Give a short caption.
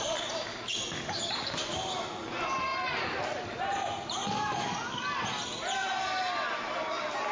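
Live game sound of a basketball being dribbled on a wood gym court, with players' and bench voices echoing in a large hall and a steady low hum underneath.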